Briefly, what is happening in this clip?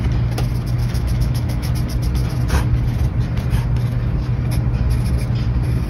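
Graphite pencil scratching over sketchbook paper in many short, quick shading strokes, over a steady low hum.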